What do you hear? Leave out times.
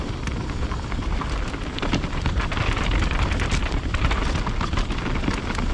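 Wind rushing over a camera microphone on a mountain bike ride, with the tyres rolling over dirt and rock and the bike knocking and rattling.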